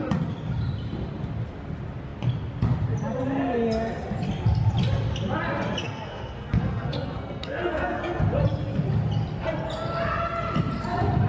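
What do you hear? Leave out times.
A volleyball being played in a rally: repeated sharp slaps of hands and forearms on the ball and the ball hitting the wooden court, with players calling out, all echoing in a large sports hall.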